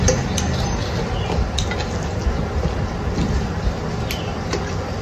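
Wet chewing and lip-smacking of people eating rice and curry with their hands, with a scattering of short wet clicks.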